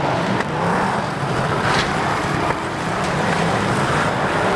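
Stock car engines running hard as the cars race and collide on a dirt track: a steady, dense engine din with a sharper knock about two seconds in.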